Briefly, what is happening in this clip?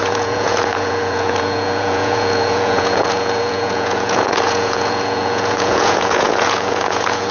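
Bissell Purple Helix vacuum running on its hose with the dusting brush tool, a steady motor hum with a high whine.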